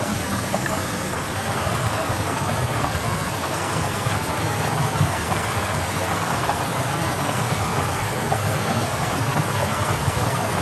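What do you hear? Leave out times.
Steady rush of a small forest stream falling between boulders as a little waterfall into a rocky pool.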